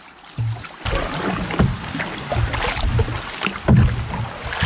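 Canoe paddling: a single-bladed paddle dipping and pulling through the water in repeated strokes, with splashes and water washing along the hull. It gets louder from about a second in, and the sharpest stroke comes near four seconds in.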